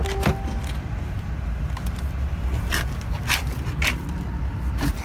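Low rumble of handheld wind and handling noise, with a brief beep and a sharp click about half a second in. A few more clicks and knocks follow around three to four seconds in as a car door is opened and someone climbs into the driver's seat.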